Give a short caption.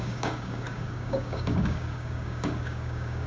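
Twin-bell alarm clock ticking.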